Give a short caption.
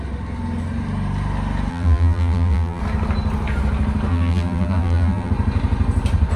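Small motorcycle engine running as the bike rides up with two aboard.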